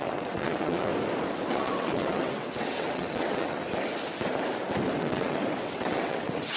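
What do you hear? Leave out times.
New Year's fireworks going off densely: continuous crackling and banging of many firecrackers and rockets.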